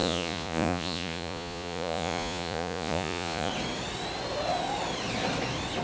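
Gantry laser cutter's head motors whining as the head traces curves in walnut veneer, their pitch gliding up and down as it speeds and slows, over a steady rush of air from the vacuum hold-down table.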